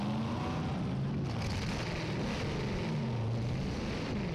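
V8 engine of a demolition derby Chevrolet Caprice revving hard, its pitch rising and falling over and over, loud through open pipes. A rushing hiss joins about one and a half seconds in.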